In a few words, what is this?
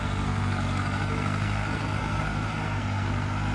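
construction machinery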